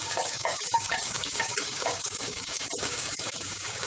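Tomato-onion gravy sizzling in butter in a nonstick frying pan while a wooden spatula stirs it, with several short scrapes of the spatula in the first two seconds.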